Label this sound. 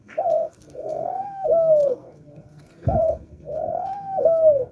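dove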